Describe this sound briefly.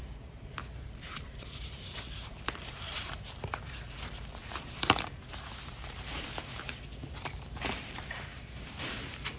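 Handling noise of a water bladder being slid into a hydration vest's zipped pocket: scattered rustling, scraping and small clicks of fabric and plastic.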